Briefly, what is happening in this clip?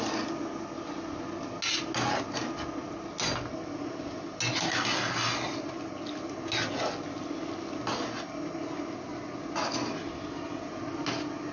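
Dishes and cutlery clattering during kitchen work: scattered clinks and knocks.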